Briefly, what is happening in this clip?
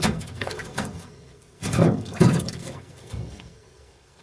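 Aluminium cylinder head of a Honda CT110 handled in a parts-washer tank of solvent.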